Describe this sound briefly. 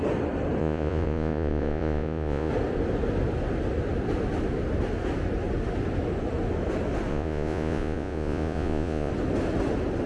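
Low rumble of moving traffic.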